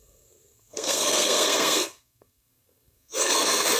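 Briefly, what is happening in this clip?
A person with a head cold blowing their nose into a tissue.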